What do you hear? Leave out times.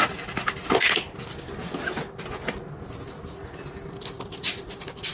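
Paper and cardboard being handled and torn while a board game is unpacked: irregular rustling and crinkling with a few louder rips.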